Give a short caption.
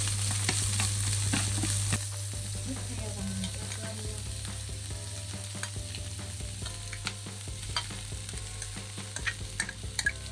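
Butter and strips of salted radish sizzling as they fry in a nonstick pan, with a utensil stirring and clicking against the pan.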